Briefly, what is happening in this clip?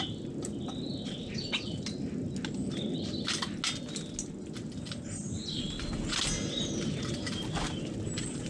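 European starlings feeding at a hanging seed feeder: scattered sharp taps and clicks.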